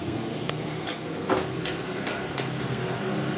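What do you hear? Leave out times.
Bottles and toiletries being picked up and set back down on a wooden shelf during dusting, giving a scatter of sharp knocks and clinks over a steady low background noise.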